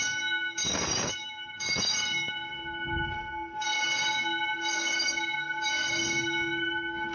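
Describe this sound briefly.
Edwards 439-10AWC fire alarm bells ringing loudly after a manual pull station is pulled.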